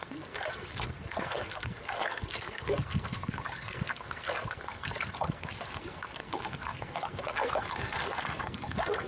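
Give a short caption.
Wind-driven waves lapping and splashing against a rocky shore.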